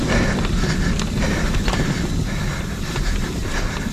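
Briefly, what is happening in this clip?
Mountain bike riding fast down a dirt forest trail: wind rushing over the camera's microphone over a steady rumble of tyres on dirt, with frequent small knocks and rattles from the bike.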